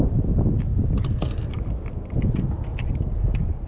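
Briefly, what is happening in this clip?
Scattered small clicks and rattles of parts and tools being handled on a Redcat Kaiju RC truck, over an uneven low rumble.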